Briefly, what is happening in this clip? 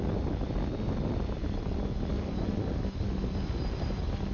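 3DR Solo quadcopter's electric motors and propellers humming steadily in flight, heard from the camera on the drone, with wind buffeting the microphone.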